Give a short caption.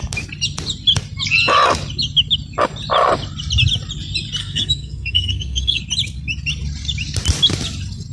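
Young desi chicks peeping constantly in quick, high chirps.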